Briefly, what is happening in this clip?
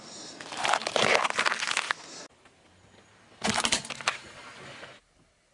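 A car tyre rolling over and crushing a string of objects one after another.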